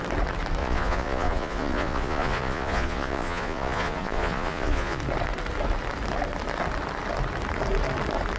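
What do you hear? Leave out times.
Steady rain falling: a continuous hiss made of many small drop ticks.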